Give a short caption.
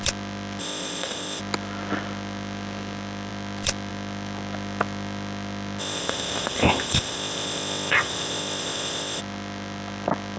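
Scattered sharp clicks of a computer keyboard and mouse, a dozen or so spread out.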